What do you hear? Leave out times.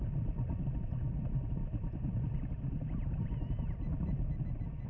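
Steady low underwater rumble picked up by a camera in a waterproof housing.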